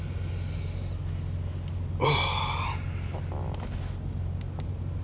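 A man's sleepy groan as he stretches awake, once and briefly, about two seconds in, with a fainter breath just before it. A steady low hum runs underneath.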